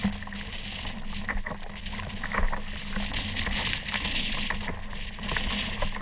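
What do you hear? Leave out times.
Water splashing and sloshing against a kayak being paddled through choppy waves, with many small irregular splashes and knocks over a steady wash of water noise.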